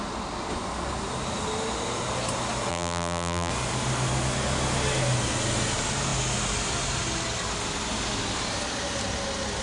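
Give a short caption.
A fire ladder truck's diesel engine running steadily.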